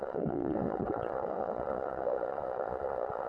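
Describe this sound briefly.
Muffled underwater sound of lake water, as picked up by a camera under the surface.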